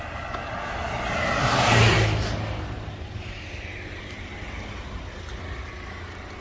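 A car passing by on the road, swelling to its loudest about one and a half seconds in and then fading, over a steady low rumble.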